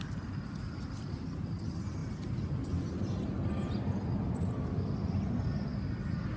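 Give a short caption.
Outdoor background.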